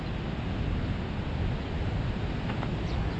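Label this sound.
wind noise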